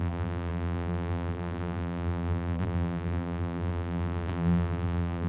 Hean Park, Da’an Dist., Taipei City - Raindrop
In the woods, Raindrop, After the thunderstorm, Bird calls, Traffic Sound
Zoom H2n MS+XY
Taipei City, Taiwan, 30 July 2015